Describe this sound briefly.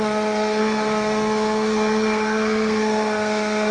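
Two-stroke chainsaw cutting into an old couch.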